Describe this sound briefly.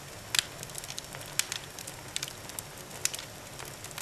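Wood logs burning in a fireplace, crackling with frequent sharp pops at irregular intervals over a faint steady hiss; a few pops stand out louder than the rest.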